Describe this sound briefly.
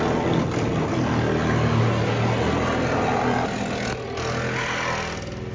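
Cordless reciprocating saw (Sawzall) running hard with its blade cutting through an aircraft's aluminium skin panel. The noise is continuous.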